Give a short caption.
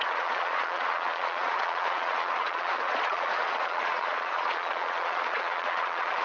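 Shallow rocky stream running over stones in small rapids: a steady rush and splash of flowing water.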